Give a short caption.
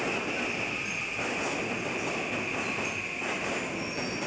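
JR West 323 series electric commuter train pulling along the platform. Its wheels rumble and clack over the rail joints.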